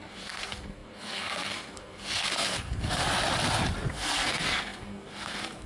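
Slalom skis scraping and carving on hard-packed snow, a hiss that swells and fades with each turn about once a second, loudest in the middle as the racer passes closest. A few sharp clicks run among the turns.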